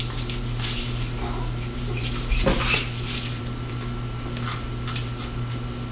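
Manual fillet knife cutting and scraping along a crappie on paper: small scrapes and clicks, with a louder thump about two and a half seconds in, over a steady low hum.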